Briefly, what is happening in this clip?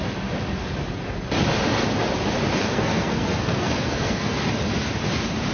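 Freight train cars rolling past at close range, their steel wheels running on the rails with a steady low rumble.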